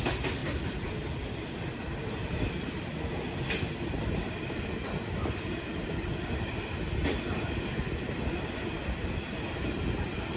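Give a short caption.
Freight train of hopper wagons rolling past close by: a steady rumble of wheels on rail with clickety-clack over the rail joints and occasional sharper knocks.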